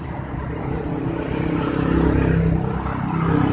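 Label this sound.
vehicle engine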